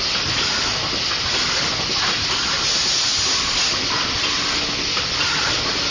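Automatic tube foil-sealing and capping machine running: a loud steady hiss with faint mechanical clicking.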